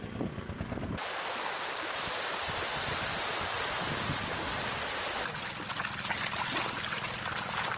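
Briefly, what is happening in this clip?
Water splashing and churning from a dense crowd of fish thrashing at the surface.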